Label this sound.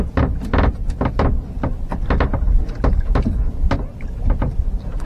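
fishing gear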